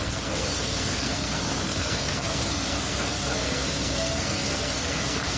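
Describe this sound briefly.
Plantain slices sizzling steadily as they fry in oil in a nonstick frying pan, with a few light clicks and scrapes of a metal fork turning them over.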